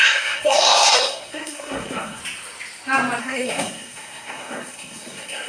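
Short stretches of a person's voice, with two loud breathy hissing noises in the first second or so.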